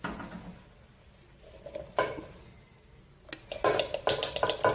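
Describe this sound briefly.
A wooden spoon knocking and scraping against a metal pot as cooked penne with chicken is tipped out into a glass baking dish.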